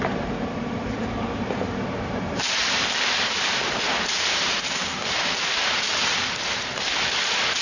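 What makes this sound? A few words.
whip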